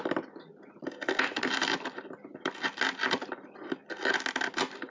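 Santoku knife cutting through crispy fried pork rinds (chicharrones) on a wooden cutting board: crackling crunches in several bursts, the sharpest about one and a half seconds in.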